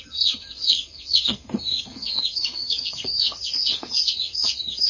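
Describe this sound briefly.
Baby chicks peeping.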